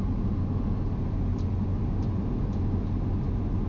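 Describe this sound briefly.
Steady low drone of a 690 hp John Deere X9 1100 combine at work, heard inside its cab, with a few faint ticks.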